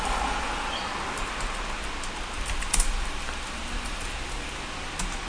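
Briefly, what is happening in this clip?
Typing on a computer keyboard: irregular keystroke clicks in short runs with pauses between them.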